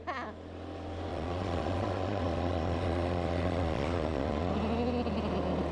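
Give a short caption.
Motor vehicle engine running steadily while on the move, with road and wind noise.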